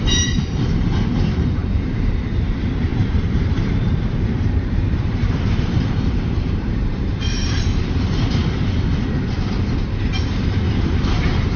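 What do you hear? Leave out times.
Double-stack intermodal freight cars rolling past at close range, giving a steady low rumble of wheels on rail.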